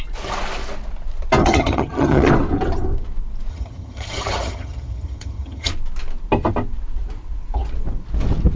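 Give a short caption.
Clear plastic bag crinkling and rustling as it is handled, in several irregular bursts.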